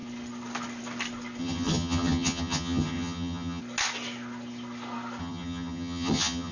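Orange toy gun clicking three times, about two seconds apart, the first the loudest. A steady low hum runs underneath.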